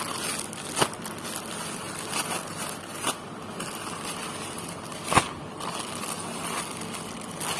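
Clear plastic garment bag crinkling as it is handled, with a few sharper crackles, the loudest about five and a half seconds in.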